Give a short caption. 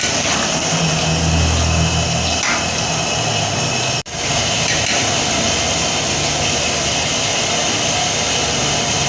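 A large wok of coconut-milk chicken curry simmering over a fire with a steady rushing noise. A metal spatula clinks sharply against the wok a few times.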